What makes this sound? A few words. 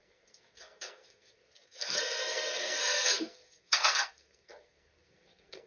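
power drill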